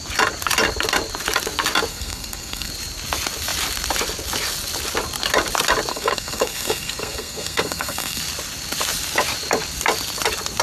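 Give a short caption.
Spatula stirring and scraping eggs with meat in a frying pan over a campfire: irregular clicks and scrapes in clusters, over a faint sizzle of frying.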